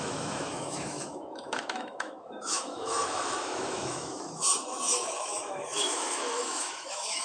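Aerosol carburettor cleaner sprayed through its straw onto a scooter's throttle body, hissing and spattering on the metal in several squirts with short breaks between them.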